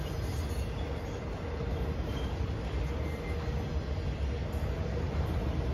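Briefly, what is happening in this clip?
Freight train of autorack cars rolling past close by: a loud, steady rumble of steel wheels on rail.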